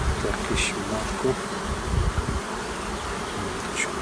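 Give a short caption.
Honey bees humming steadily around an opened hive, with a few faint low rumbles underneath.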